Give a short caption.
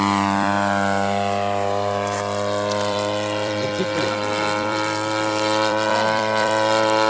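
Yak-54 model aerobatic plane's engine and propeller, growing louder as it comes in low at part throttle.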